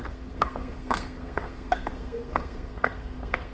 Kamigyo Ward, Kyoto - wooden clogs